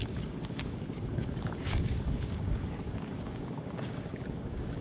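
Steady low rumble of wind buffeting the microphone, with scattered small clicks and crackles.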